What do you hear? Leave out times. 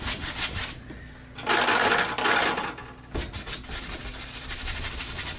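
Paintbrush scrubbing paint onto a stretched canvas.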